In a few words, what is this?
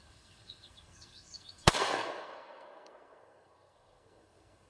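pistol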